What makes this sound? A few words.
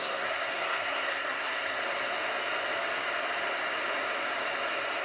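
fire alarm horn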